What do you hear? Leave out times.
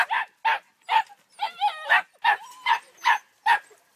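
Three-month-old puppies yapping in quick, short, high barks, a few at a time.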